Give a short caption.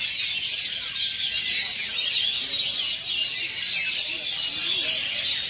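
Many caged oriental magpie-robins (kacer) singing at once: a dense, unbroken chorus of high chirps, trills and quick whistled glides.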